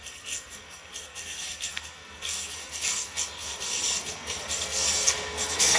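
A train approaching on the rails, its wheels clicking over the track and growing steadily louder. A thin wheel squeal comes in near the end.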